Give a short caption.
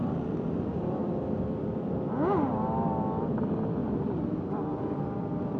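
A pack of many motorcycle engines running together, with a steady engine din and several quick rev blips that rise and fall sharply in pitch.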